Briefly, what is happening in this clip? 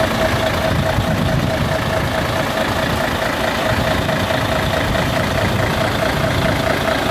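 Mercedes-Benz Actros 3241 concrete mixer truck's V6 diesel engine idling steadily, with a steady mid-pitched whine running over the rumble.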